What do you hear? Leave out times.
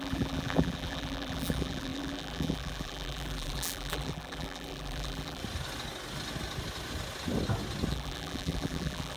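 Scania G480 truck's straight-six diesel idling while its hooklift hydraulics work the hook arm.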